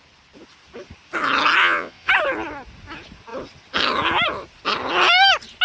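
Young dachshund growling and yipping in short bursts while rolling on her back in the grass, starting about a second in. The last few calls are high yelps that rise and fall in pitch.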